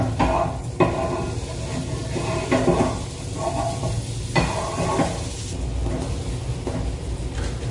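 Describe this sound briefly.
Butter sizzling in a hot non-stick frying pan on a gas burner while a wooden spatula scrapes and spreads it around in short strokes. Later the sizzle grows brighter as slices of bread are laid into the melted butter.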